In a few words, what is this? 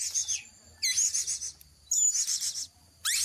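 parrot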